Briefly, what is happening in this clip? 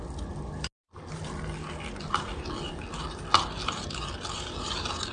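Metal spoon stirring spiced water in a ceramic plate: continuous liquid swishing with several sharp clinks of the spoon against the plate.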